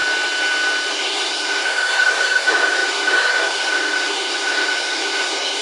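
Woodworking CNC router cutting grooves into a door panel, taking one of several depth passes: a steady rushing cutting noise with a constant high whine.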